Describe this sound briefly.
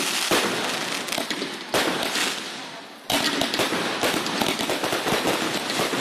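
Fireworks going off in a dense, continuous barrage of crackling and popping.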